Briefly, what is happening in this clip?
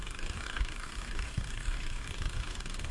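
Patio umbrella being opened and adjusted on its pole: quick light clicking and rattling, muffled through a waterproof camera housing, with a couple of louder knocks.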